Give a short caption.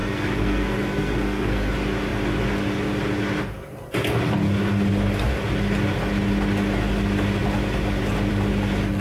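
Front-loading washing machine running: a steady motor hum with a few even tones over a low rumble from the turning drum.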